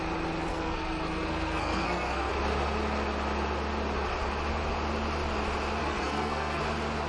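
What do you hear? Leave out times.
John Deere 8400 tractor's diesel engine running steadily, with a steady rushing noise over it, as the grain cart's auger unloads corn into a truck trailer.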